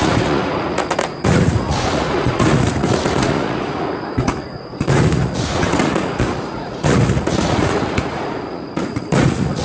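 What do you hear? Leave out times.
Fireworks going off in rapid succession: dense crackling and popping, with many louder bangs from bursting shells.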